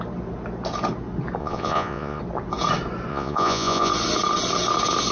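Drinking from a thin plastic bottle: gulps and scattered clicks of the plastic, then a dense, continuous crackling for the second half as the bottle crinkles and gives under the suction.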